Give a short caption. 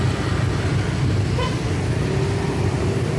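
Motorcycles and cars driving across a railway level crossing as the barrier lifts: a steady mixed engine rumble of road traffic, with the crossing siren already silent.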